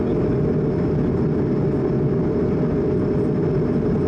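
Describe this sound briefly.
Steady cabin roar of a Bombardier CS100 (Airbus A220-100) in flight, heard inside the cabin over the wing: its Pratt & Whitney PW1500G geared turbofans and the rush of air along the fuselage, with a steady hum running through it.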